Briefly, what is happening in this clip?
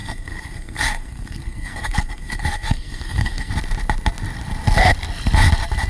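Water splashing and sloshing in several loud bursts as a long-handled stainless steel sand scoop is worked in shallow water and emptied into a floating mesh sifter. A faint steady high tone runs underneath.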